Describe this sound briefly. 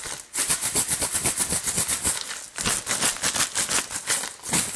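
Plastic candy bag crinkled and shaken fast and hard close to the microphone, the candy inside rattling in quick dense bursts with a few brief pauses.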